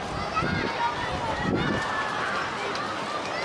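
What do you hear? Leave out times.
Steady outdoor city background noise.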